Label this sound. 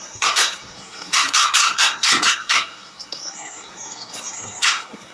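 footsteps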